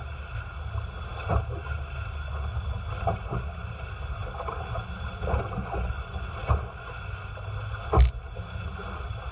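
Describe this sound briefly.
Water rushing along the hulls of a Tramp folding trimaran sailing fast, with wind buffeting the microphone.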